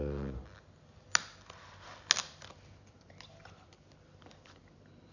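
A child's short hum falling in pitch, then two sharp clicks about a second apart and faint paper rustles as a Panini sticker is handled.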